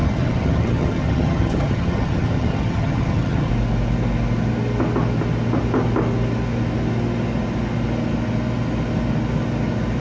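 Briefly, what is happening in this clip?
Gloved hands handling marinated chicken in a glass bowl.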